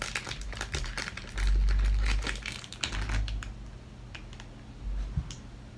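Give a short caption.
Crinkling and rustling of plastic handled while picking out a piece of heat-shrink tubing.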